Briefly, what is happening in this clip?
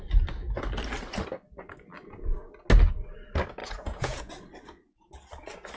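Shrink-wrapped cardboard Pokémon card collection boxes being handled, stacked and set down on a table: scattered knocks, scrapes and rustles.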